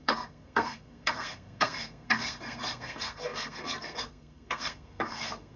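Small hand plane shaving the sharp corners off a wooden knife handle: a run of short scraping strokes, about two a second.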